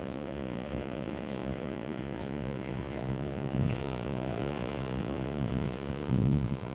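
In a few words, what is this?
crowd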